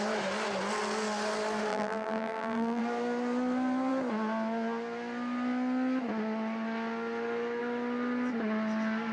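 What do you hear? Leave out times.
VW Golf Mk2 hillclimb race car in the two-litre touring class, its engine running hard at high revs. The pitch climbs and drops back over and over as it runs through the gears.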